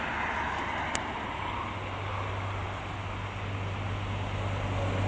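Road traffic noise with a low engine hum that grows louder near the end. A single sharp click about half a second in.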